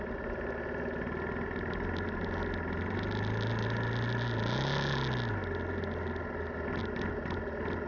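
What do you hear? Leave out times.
ATV (quad) engine running close by.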